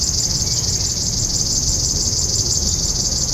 Common grasshopper warbler singing
common grasshopper warbler bird making continuous machine kind of sounds
bird, singing, sound